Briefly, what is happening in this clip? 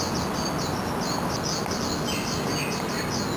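Outdoor nature ambience.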